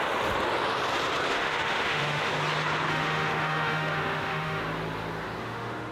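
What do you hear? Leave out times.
Rimac Nevera electric hypercar passing at speed, mostly tyre and wind noise with no engine note.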